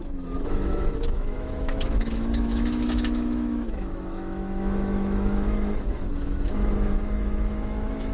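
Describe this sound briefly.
Toyota Corolla Levin's 4A-GE four-cylinder engine revving hard through the gears under rally driving, its pitch climbing and dropping again and again, with a heavy rumble of gravel road noise inside the stripped cabin. Sharp clicks of stones striking the car come in a few clusters.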